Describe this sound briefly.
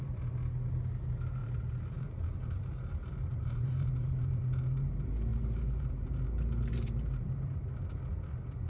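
Steady low rumble of a vehicle's engine and tyres on a snow-covered road, heard from inside the cabin while driving slowly.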